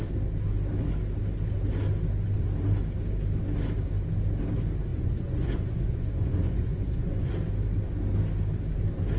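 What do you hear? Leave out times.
Dishwasher running through its wash cycle: a steady low hum from the pump.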